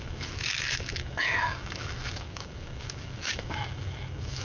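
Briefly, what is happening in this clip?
Dry coconut husk fibres being torn and pulled apart by hand, in scattered short rustling tears.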